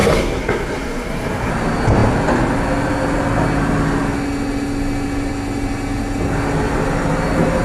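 Mazak VTC-300C vertical machining center running its demo program: a loud hiss for under a second at the start, a sharp clunk a little under two and a half seconds in, then a steady hum with one held tone.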